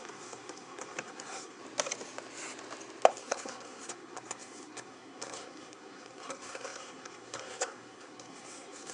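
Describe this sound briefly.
Hands handling plastic toy packaging: scattered clicks, taps and crinkles from a plastic blister card and a clear plastic bag.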